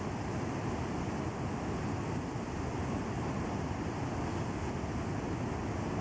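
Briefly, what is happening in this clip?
Loud, steady rush of white water pouring through the Imatrankoski rapids channel, fed by a release through the hydroelectric dam's spillway gates.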